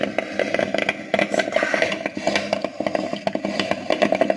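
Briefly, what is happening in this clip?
Electric drip coffee maker brewing, a steady hissing and sputtering as the water heats and passes through.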